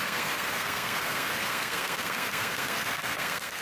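Filtered water streaming out of a Sawyer water filter with a steady hiss, cutting off about three and a half seconds in.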